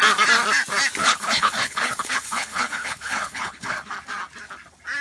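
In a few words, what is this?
duck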